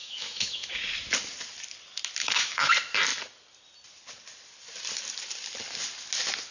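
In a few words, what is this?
digging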